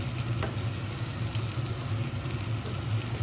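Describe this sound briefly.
Shami kababs frying in oil on an iron tawa, sizzling.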